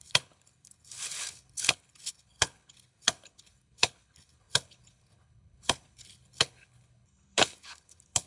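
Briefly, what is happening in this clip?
Hatchet chopping into a downed log.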